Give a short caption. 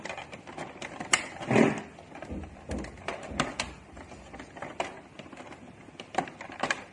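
Irregular plastic clicks, taps and knocks from hands handling the inside of an Epson L3210 inkjet printer, working its scanner-unit stand loose.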